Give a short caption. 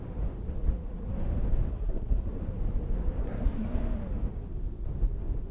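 Wind buffeting the microphone on an exposed ridgetop: a gusty low rumble that keeps rising and falling.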